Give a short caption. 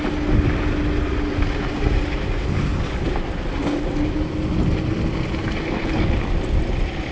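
Wind buffeting the microphone of a helmet- or body-mounted action camera while riding at speed on an electric scooter.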